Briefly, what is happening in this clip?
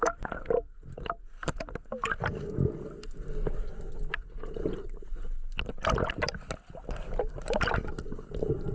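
Underwater water noise: gurgling and sloshing around the camera, broken by many irregular clicks and knocks.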